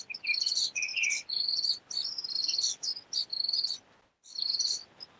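Crickets chirping in high, pulsing trills that come in short phrases with brief pauses.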